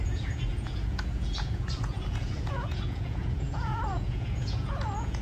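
Newborn puppies whimpering: three short, wavering high-pitched cries about a second apart, from about two and a half seconds in, over a steady low background rumble.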